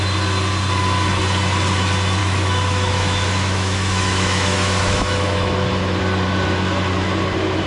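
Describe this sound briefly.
Bobcat MT100 mini skid steer's engine running steadily, with a constant low hum and fainter on-and-off whining tones above it.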